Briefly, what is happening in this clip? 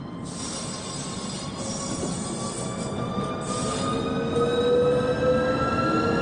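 ČD class 380 (Škoda 109E) electric locomotive pulling a passenger train past, its traction equipment whining in several tones that rise steadily in pitch as it accelerates. It grows louder as it comes close, with a few brief high hissing bursts.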